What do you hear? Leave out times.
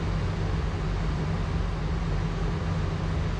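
Airbus A319 flight deck in descent with the engines at idle thrust: a steady, loud rush of air with a strong low rumble beneath it.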